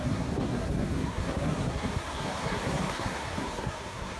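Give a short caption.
Ocean surf breaking and washing up a sandy beach in a steady rush, with wind buffeting the microphone.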